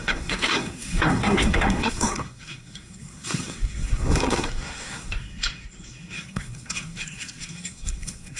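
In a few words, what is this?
ratchet wrench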